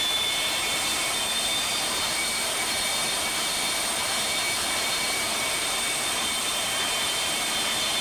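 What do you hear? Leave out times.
Saab 340's General Electric CT7 turboprop engine being spun over for an engine wash.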